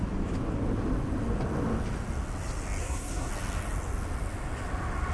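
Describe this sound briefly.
A vehicle passing on a town street over a steady low rumble.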